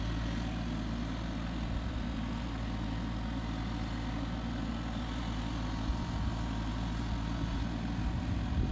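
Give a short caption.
Kubota mini excavator's diesel engine running steadily while the boom swings and lowers a large corrugated plastic pipe onto a trailer.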